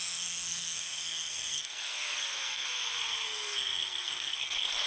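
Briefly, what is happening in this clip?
Scattered metallic clicks and clinks of the angle grinder being handled and its disc changed.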